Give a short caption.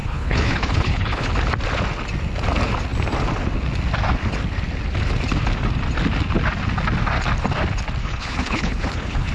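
Wind buffeting the microphone of a camera riding along on a mountain bike, with a steady low rumble and many quick knocks and rattles from the bike going over rough trail.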